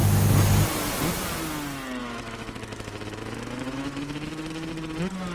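A burst of TV-static hiss with a low buzz cuts off about a second in. A motorcycle engine follows, running and revving: its pitch climbs slowly, then jumps up twice near the end.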